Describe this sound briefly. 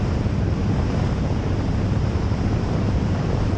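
Jabiru J160 light aircraft in flight: its engine and propeller drone at a steady low pitch under loud, steady wind rush on the microphone.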